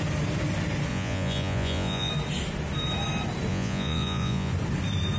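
Steady rumble of passing road traffic, motorbikes among it. Faint, short, high beeps repeat about once a second from about two seconds in.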